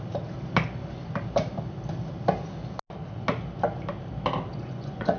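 Wooden dal masher (ghotni) churning and mashing cooked red lentils in an aluminium pressure-cooker pot, with irregular knocks of the wood against the pot, about one every half second. The sound drops out briefly about two and a half seconds in.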